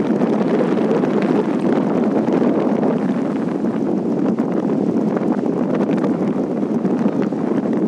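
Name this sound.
wind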